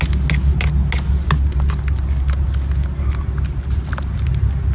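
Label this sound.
spoon and bowl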